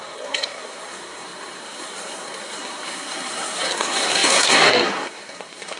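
Bicycle riding over concrete paving toward a camera at ground level. Its tyre noise grows louder to a peak about four and a half seconds in as it passes close by, then drops away sharply. A few light footsteps follow near the end.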